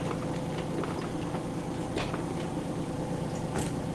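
A single sharp click about two seconds in as the grow light's power is connected and the light comes on, followed by a fainter click near the end. A steady low hum lies underneath.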